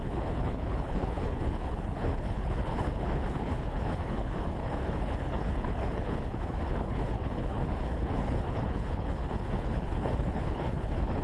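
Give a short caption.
Steady rush of wind on the microphone and road noise from an open-top convertible cruising at highway speed, a deep, even roar with no changes.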